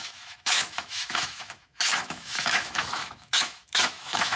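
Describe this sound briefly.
Folding pocket knife blade, the American Blade Works Model 1, slicing through paper in a series of short strokes.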